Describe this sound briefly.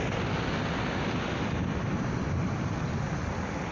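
Wind buffeting a phone's microphone, a gusty low rumble over a steady rush.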